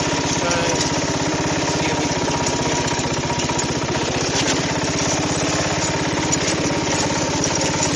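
Craftsman riding lawn mower engine running steadily at a constant speed as the mower drives along, heard close up from the seat.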